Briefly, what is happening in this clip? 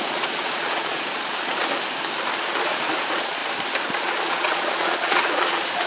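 Heavy rain pouring down steadily in a thunderstorm.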